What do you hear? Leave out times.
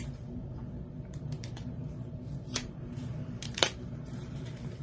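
Die-cut cardstock pieces being popped out of their sheet by hand: a few sharp, separate paper snaps and clicks.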